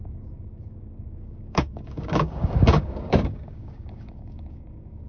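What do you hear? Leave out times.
Scania S500's 500 bhp Euro 6 diesel, a 13-litre straight-six, idling steadily, heard from inside the cab.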